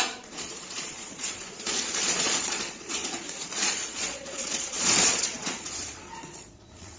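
Plastic courier mailer bag rustling and crinkling in irregular bursts as it is handled and a cardboard box is slid out of it, loudest about five seconds in.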